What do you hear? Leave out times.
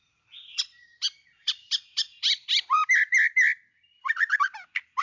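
Young white-rumped shama, just out of its juvenile spotted plumage, singing. Soft scattered chirps open the passage.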